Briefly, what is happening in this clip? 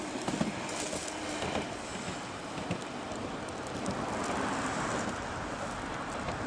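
Steady road traffic noise with an old Kagoshima City Tram 500-series streetcar (car 501) passing below.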